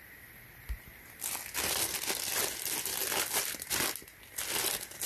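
Plastic packaging crinkling and rustling in irregular bursts as it is handled, starting about a second in.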